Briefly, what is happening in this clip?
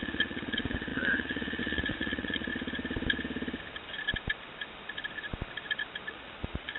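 Dirt bike engine running steadily while riding a rough trail.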